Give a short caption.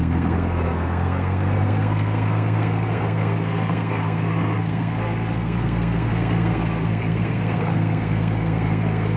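1958 Cockshutt 540's four-cylinder flathead engine running under way.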